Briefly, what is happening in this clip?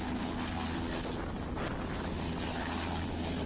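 Light single-engine helicopter running at full rotor speed, lifting off and flying away.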